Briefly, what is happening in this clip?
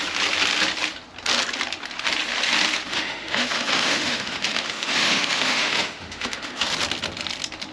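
Plastic bags and snack packaging rustling and crinkling as they are handled, in long irregular stretches broken by a few short pauses.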